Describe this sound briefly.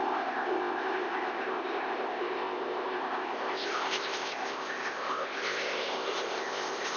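Several late model stock car V8 engines racing together around an oval, their pitch rising and falling as they lift and accelerate through the turns.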